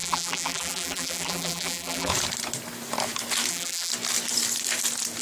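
Trading cards and their packaging handled on a wooden table: irregular light clicks, taps and rustles, over a faint steady hum.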